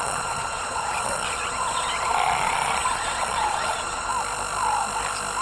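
Bush ambience through a webcam microphone: a chorus of short chirping calls from small wild animals, repeating irregularly about once or twice a second over a steady hiss and low hum.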